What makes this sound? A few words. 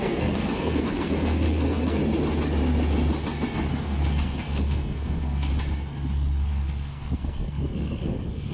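train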